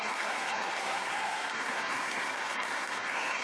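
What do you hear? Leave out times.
A concert audience applauding steadily throughout, with scattered voices calling out over the clapping.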